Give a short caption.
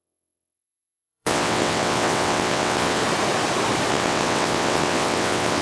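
Waterfall roar.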